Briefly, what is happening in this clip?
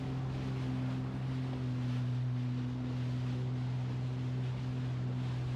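Personal watercraft engine running steadily at cruising speed.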